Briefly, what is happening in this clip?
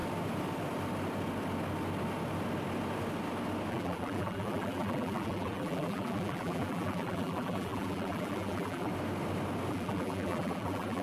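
Boat engine running steadily, with water rushing along the hull, heard from on board.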